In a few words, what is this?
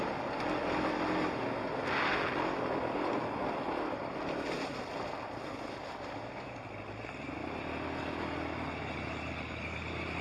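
ATV engine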